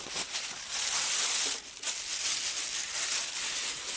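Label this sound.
plastic bag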